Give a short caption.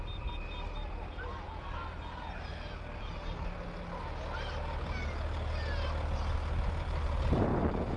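Diesel engine of a Volvo lorry running low and steady as it pulls a float past.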